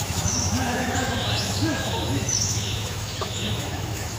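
Long-tailed macaques giving a few soft, short low grunts, with two brief high chirps and a steady low hum in the background.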